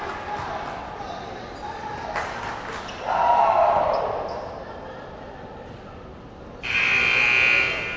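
Basketball court sound in a gym: a ball bouncing and voices. About six and a half seconds in, a loud arena horn sounds for about a second.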